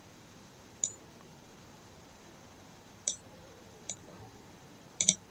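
Computer mouse buttons clicking: three single clicks spread a second or more apart, then a quick double-click near the end.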